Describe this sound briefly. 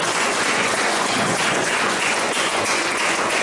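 Audience applauding steadily in a room, a dense patter of many hands clapping.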